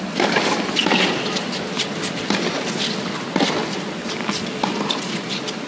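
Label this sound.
tennis ball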